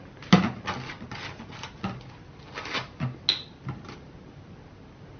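A run of light knocks and clicks over about four seconds, with one short ringing clink near the middle: a soy sauce bottle and a plastic measuring spoon being handled over a pot.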